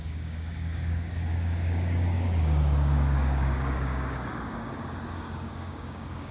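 A road vehicle passing: a low engine hum with tyre and road noise that swells to a peak about two and a half to three and a half seconds in, then fades.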